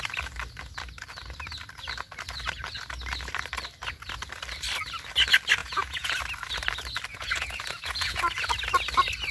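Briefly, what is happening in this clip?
A flock of young chickens clucking while pecking grain from a metal pan, with many quick, irregular clicks of beaks on the feed and pan.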